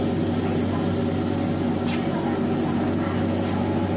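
Steady hum inside a standing air-conditioned passenger rail coach, its ventilation running with a low drone and a few steady tones, with a brief click about two seconds in.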